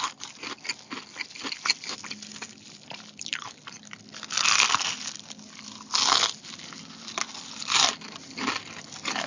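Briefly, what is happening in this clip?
Close-up crunching and chewing of crispy fried chicken whose crust is coated in garlic flakes and breadcrumbs.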